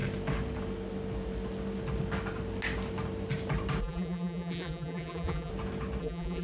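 Computer keyboard being typed on: faint, irregular key clicks as a password is entered, over a steady low hum.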